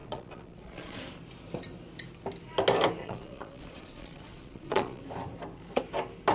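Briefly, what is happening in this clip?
Metal tools clicking and clinking against pipe fittings as compression nuts on service valves are tightened onto copper pipes with grips and a spanner, squeezing the olives to make the joints. Irregular short clicks and knocks, with scrapes between them.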